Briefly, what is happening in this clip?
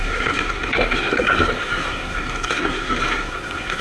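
Water rushing and splashing along the bow of a moving racing canoe, heard close to the waterline, with irregular small splashes.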